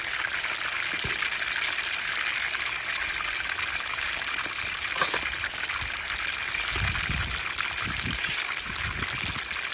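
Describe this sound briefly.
Chicken pieces deep-frying in hot oil in a wok, a steady sizzle full of fine crackles. One sharp tap sounds late on.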